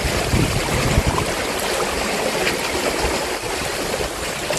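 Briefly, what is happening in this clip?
Small sea waves washing against a rocky shore, with wind rumbling on the microphone.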